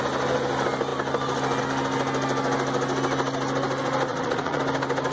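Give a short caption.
Light two-bladed helicopter flying overhead: a steady rapid beat of the rotor blades over a low engine drone.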